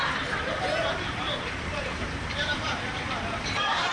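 Men's voices talking on a street, over the steady low rumble of traffic.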